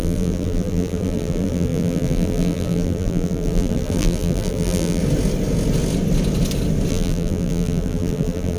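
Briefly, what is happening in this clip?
A car's engine and road rumble heard from inside the cabin while driving a winding road.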